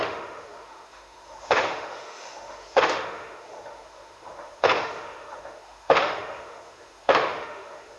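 Fireworks going off: seven sharp bangs, one every one to two seconds, each with a long echoing tail.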